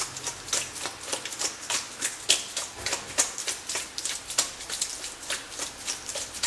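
Raw chicken wings coated in potato starch being shaken in a stainless steel colander set over a bowl, making a light, rhythmic patter of about four taps a second as the excess starch is shaken off.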